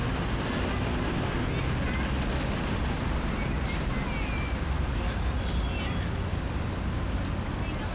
Parque de la Ciudadela, Passeig de Picasso, Barcelona, Barcelona, España - Sculpture Fountain "Homenatge a Picasso" by Antoni Tàpies
Water recording made during World Listening Day.
Barcelona, Spain, 18 July, ~13:00